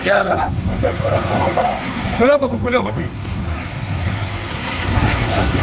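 Auto-rickshaw engine running under way, heard from inside the open cabin as a steady low rumble, with short stretches of people talking over it about half a second in and again about two and a half seconds in.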